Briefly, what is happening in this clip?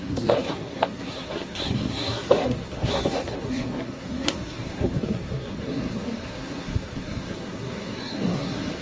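Wind buffeting the microphone, under the low whine of a radio-controlled scale rock crawler's electric motor and gears as it crawls, changing pitch with the throttle.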